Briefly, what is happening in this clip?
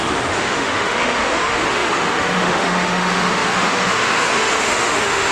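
Steady roadside traffic noise.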